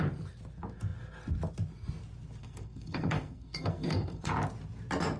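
Metal clicks and clunks of an open-ended wrench working a drain removal tool in a rusted-in bathtub drain flange, loosening it a little with each turn. One knock comes just after the start, then a quick run of several from about two and a half seconds in.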